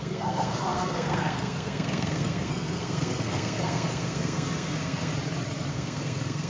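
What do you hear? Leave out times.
A pack of quarter midget race cars with small single-cylinder Honda engines running laps of the oval, a steady engine drone from several cars at once.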